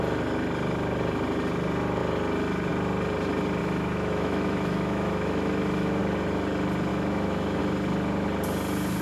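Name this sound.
air compressor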